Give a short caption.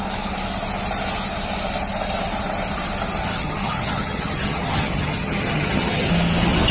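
A machine running steadily.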